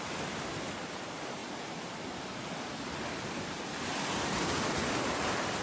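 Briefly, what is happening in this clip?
Ocean surf.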